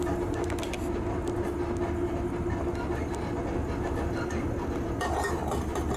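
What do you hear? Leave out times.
Passenger train running, heard from inside the carriage.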